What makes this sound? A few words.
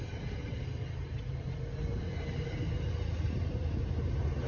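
train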